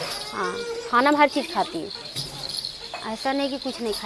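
A man speaking Hindi in three short phrases with pauses between them.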